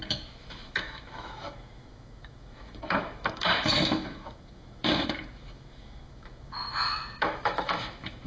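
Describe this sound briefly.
Toy dishes and play food knocking and clattering against a play kitchen and its metal sink as a small child handles them: irregular runs of sharp knocks with short pauses between.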